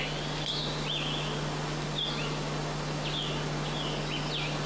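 Birds chirping faintly outdoors: short high calls, each falling in pitch, scattered every half-second to second. A steady low hum runs underneath.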